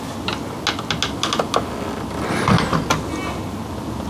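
Light, irregular clicks and taps of a marker pen and fingertips against the hard plastic of an instrument cluster housing as a cut line is drawn on it.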